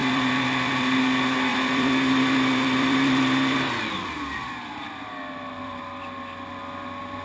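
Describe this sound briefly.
Onboard sound of a Great Planes Piper J3 Cub RC model plane's motor and propeller running at a steady cruise.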